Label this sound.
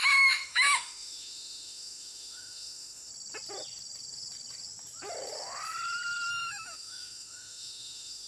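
junglefowl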